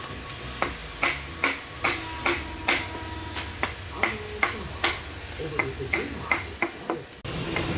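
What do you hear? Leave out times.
Carving chisel striking into a wooden log.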